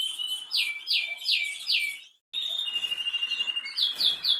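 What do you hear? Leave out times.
Songbird singing: quick runs of high chirps that sweep downward, repeated in bursts.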